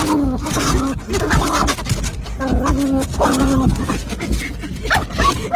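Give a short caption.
A dog vocalising over and over, whining and yelping in agitation at a car's windshield wipers.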